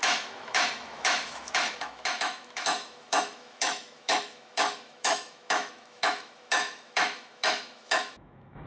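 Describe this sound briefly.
Hammer striking the arm of a lug wrench set on a car wheel's lug nut, to knock the nut loose.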